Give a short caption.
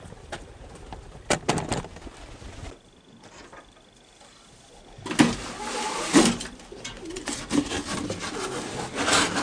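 Bird calls over handling noise: knocks and clicks.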